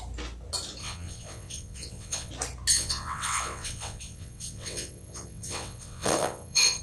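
Table eating sounds: small clicks of spoons and chopsticks against bowls, a soft slurp about three seconds in as soup is drunk from a bowl, and two louder clinks of utensils on dishes near the end, the second one ringing.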